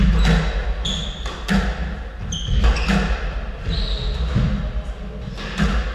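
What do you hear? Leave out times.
A squash rally: sharp racket strikes and the ball hitting the court walls at an irregular pace, with shoes squeaking on the wooden floor, all echoing in the enclosed court.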